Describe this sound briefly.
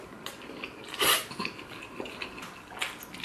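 A person slurping spaghetti noodles off a fork: several short sucking slurps.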